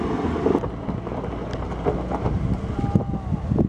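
Pickup truck driving up a steep dirt track, its engine mixed with heavy wind buffeting on the microphone.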